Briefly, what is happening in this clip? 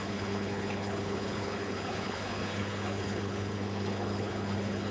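Steady hum of factory machinery.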